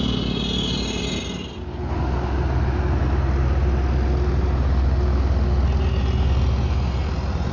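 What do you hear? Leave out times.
Highway traffic with heavy trucks passing: a low diesel engine rumble and tyre noise.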